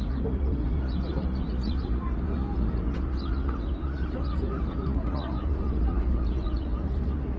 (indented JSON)
{
  "title": "Queue For Ice Cream, Aldeburgh, Suffolk, UK - Queue",
  "date": "2021-07-13 14:54:00",
  "description": "On the sea front a queue is waiting for ice cream and coffee from a small shop. The service is slow and the people wait with patience. Passers-by talk and children play. Is this a very \"English\" scene ? I think so.\nI am experimenting again with laying the mics on the ground to make use of a \"boundary effect\" I have noticed before.\nRecorded with a MixPre 6 II and 2 x Sennheiser MKH 8020s.",
  "latitude": "52.15",
  "longitude": "1.60",
  "altitude": "4",
  "timezone": "Europe/London"
}